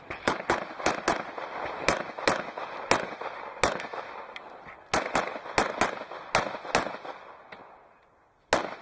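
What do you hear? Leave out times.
Handgun fired in quick strings of shots, several clusters of rapid shots separated by brief pauses, each shot with a short echo.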